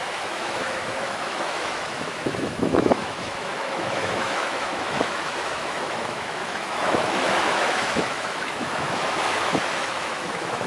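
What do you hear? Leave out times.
Wind buffeting the microphone over the rush and splash of sea water past a sailing yacht's hull under way in a choppy sea.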